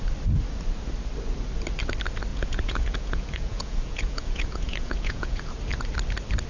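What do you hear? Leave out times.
Close-miked ASMR sounds: a dense, irregular run of small sharp clicks and crackles.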